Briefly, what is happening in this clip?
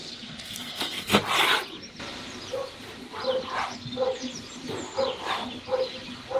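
Kitchen knife cutting on a wooden cutting board.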